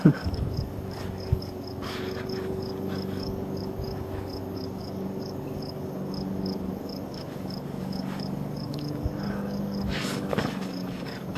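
A cricket chirping steadily in the background, about three chirps a second, with a few brief soft rustles from the book being handled.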